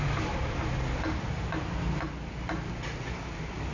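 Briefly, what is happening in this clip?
Steady low rumble of road traffic.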